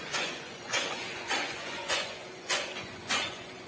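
Footsteps crunching on loose dirt and gravel while walking down a slope, about one step every 0.6 seconds, over a faint steady engine hum from a working mini excavator.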